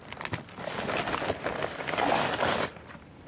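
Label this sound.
plastic bag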